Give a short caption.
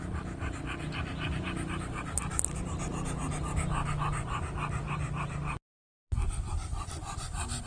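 Adult dog panting fast and steadily, with two brief silent gaps.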